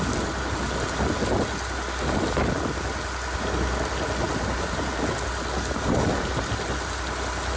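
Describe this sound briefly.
Wind buffeting the microphone, a heavy steady rumble, with the dry leaves and husks of standing corn rustling in short bursts.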